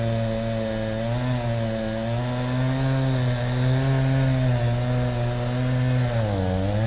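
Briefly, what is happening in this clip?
Chainsaw running at high revs and cutting through a log, its pitch wavering and dipping as it loads in the wood.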